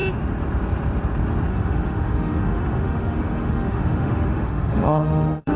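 Bajaj Pulsar RS200 motorcycle under way, its single-cylinder engine running with heavy wind noise on the camera's microphone. About two-thirds through there is a sudden break, after which a steady pitched hum joins the noise.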